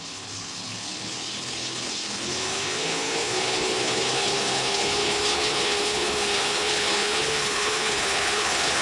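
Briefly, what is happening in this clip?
Supercharged engine of a two-wheel-drive super modified pulling truck at full throttle as it drags the weight sled.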